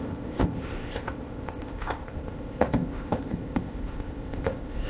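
A replacement lamp cartridge being pushed and worked into the lamp bay of a Mitsubishi rear-projection DLP TV by hand: about a dozen irregular clicks and knocks. The loudest knock comes near the end.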